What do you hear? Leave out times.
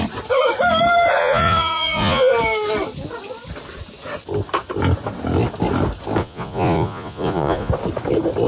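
Farmed wild boar calling.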